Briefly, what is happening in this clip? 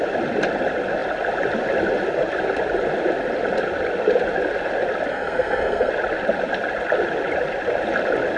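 Underwater sound in a swimming pool during an underwater hockey game.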